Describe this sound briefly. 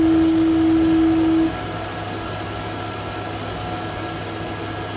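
Axis stepper motors of a TM20LV benchtop CNC mill whining steadily as the machine drives its axes home.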